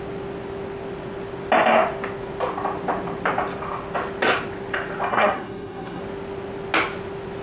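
A small metal measuring spoon and spice jars clinking and knocking while seasoning is measured out and jars are handled on a stone counter: about seven separate short clinks and taps, the loudest about a second in, over a faint steady hum.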